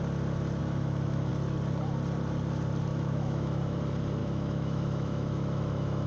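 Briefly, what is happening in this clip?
A 4 hp Tohatsu four-stroke single-cylinder outboard motor running steadily at cruising speed, pushing a square-back canoe along at an unchanging pitch.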